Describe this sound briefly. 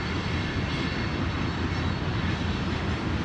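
Multirotor drone's propellers and motors running steadily: a constant whir with a thin high whine over it.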